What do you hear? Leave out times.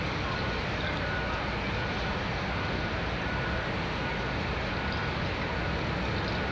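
Steady city street din of traffic and a crowd at a busy intersection, heard from a window above.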